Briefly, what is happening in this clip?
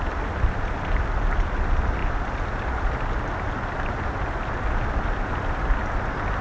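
Steady rush of a flowing stream, with low wind rumble on the microphone and a few faint clicks.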